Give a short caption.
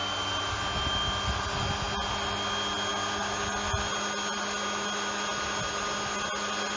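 Pratt & Whitney Canada PT6A-28 turboprop starting: a turbine whine that rises in pitch as the engine spools up, holds.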